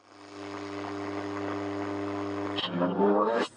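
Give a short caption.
AM radio static from a software-defined radio receiver.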